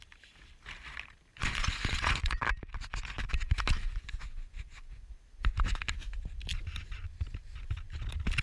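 Handling noise on a crashed FPV racing quadcopter's on-board GoPro: grass rustling and hands scraping and knocking on the camera and carbon frame as the quad is picked up and carried, with its motors stopped. The loudest handling starts about one and a half seconds in, with another burst about five and a half seconds in.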